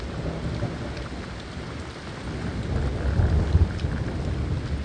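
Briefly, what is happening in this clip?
Thunderstorm.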